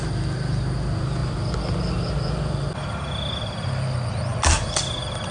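A single sharp shot from a PCP air rifle about four and a half seconds in, with a fainter click a moment after it, over a steady low hum.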